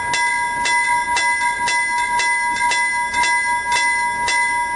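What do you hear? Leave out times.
Level crossing warning bell ringing in a fast, steady, even rhythm at a half-barrier crossing, the signal that a train is approaching. A train is approaching faintly beneath it.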